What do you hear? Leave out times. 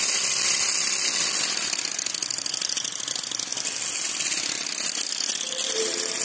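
Small model Stirling engine car running, its flywheel and crank mechanism rattling rapidly as the car rolls on a concrete floor.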